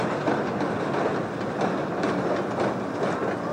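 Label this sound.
steam locomotive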